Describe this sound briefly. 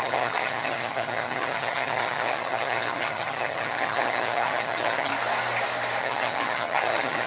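Hot tub circulation pump running on its timed 10-minute cycle: water churning and trickling steadily over a steady motor hum.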